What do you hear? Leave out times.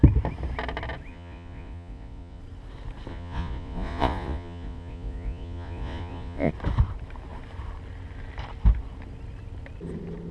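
Scattered sharp knocks and bumps on a fishing boat.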